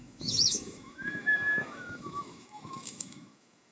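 Wild birds calling, faintly: a quick high chirp about half a second in, then a whistled note that falls in pitch in steps, and another sharp high chirp near the end, over a soft low rustle.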